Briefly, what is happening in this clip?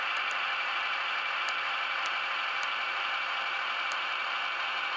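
HO scale model of a CSX MP15 switcher locomotive running along the layout track, a steady whirring, rattling mechanical sound with no deep bass.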